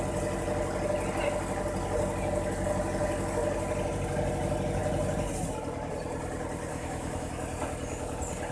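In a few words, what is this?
truck engine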